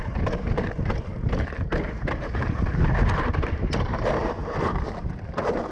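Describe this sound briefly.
Mountain bike riding fast down a rocky gravel trail: tyres crunching over loose stones and the bike rattling and knocking continuously over bumps.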